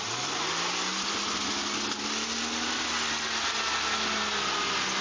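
ZIL-157 six-wheel-drive army truck's straight-six petrol engine pulling through deep mud under load: it revs up over the first two seconds, then runs steadily.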